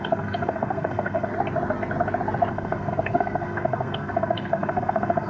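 Aquarium sponge filter bubbling steadily, a dense run of rapid little pops, over a steady low hum.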